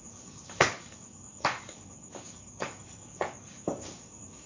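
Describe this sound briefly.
Crickets chirping steadily as a high, continuous background.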